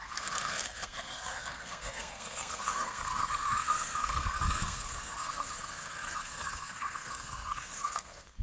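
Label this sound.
RC car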